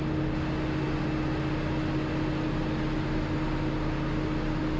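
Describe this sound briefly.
Freshly rebuilt Cummins ISL9 six-cylinder diesel running at a steady speed, heard from inside the truck's cab. The pitch and level hold even throughout, with no change in engine speed.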